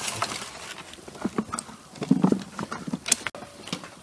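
Chopped green tomatoes, peppers and carrots being handled and packed by hand into a jar for pickling: irregular soft knocks and wet rustles with a few sharp ticks, busiest about two and a half seconds in.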